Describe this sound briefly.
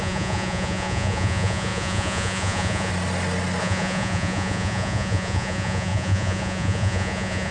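Log truck's diesel engine running steadily under way.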